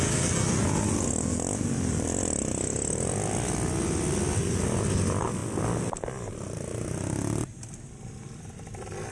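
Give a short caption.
A crowd of small motorcycle and moped engines starting and revving together at a mass race start.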